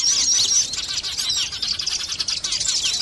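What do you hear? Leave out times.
Bird-lure recording of small birds chattering, led by Eurasian tree sparrows squabbling.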